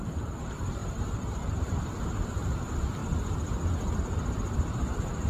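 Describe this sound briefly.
Steady outdoor background: a low rumble with a continuous, even, high-pitched insect trill over it.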